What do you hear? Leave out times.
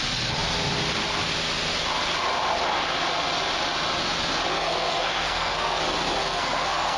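Pressure-washer spray hitting a car's bodywork.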